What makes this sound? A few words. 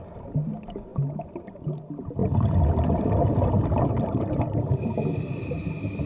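underwater bubbles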